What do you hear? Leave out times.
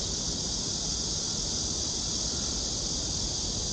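Insect chorus: a steady, unbroken high-pitched hiss of many insects calling at once.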